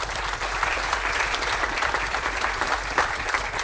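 Audience applauding: many hands clapping together.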